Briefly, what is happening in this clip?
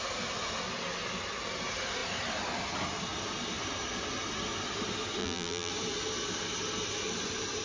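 Handheld hair dryer blowing steadily during a round-brush blow-dry.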